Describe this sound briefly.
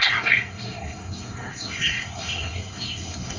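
Long-tailed shrike (cendet) singing.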